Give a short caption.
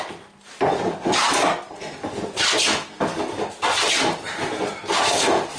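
A No. 4 steel smoothing plane taking repeated cutting strokes along a knotty wooden plank, about six passes, each a short scraping swish of a shaving lifting off the wood.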